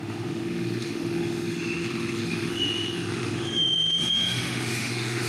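A steady low hum, with a few short high-pitched chirps over it; the loudest chirp comes about four seconds in.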